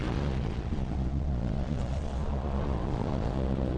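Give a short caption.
Wind rushing over the microphone of a skier moving downhill, a steady low rumble.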